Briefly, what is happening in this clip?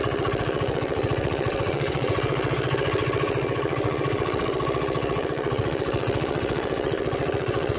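Single-cylinder Z170F diesel engine driving a generator, running steadily at an even speed with the rapid regular beat of its firing strokes.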